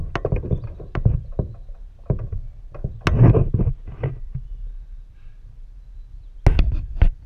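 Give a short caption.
Handling noise from an action camera being moved about and held against a chain-link fence: irregular knocks, scuffs and rustling.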